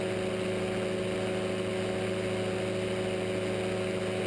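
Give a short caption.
Powered parachute's engine and propeller running steadily at cruise power in flight, a loud, unchanging drone with no change in pitch.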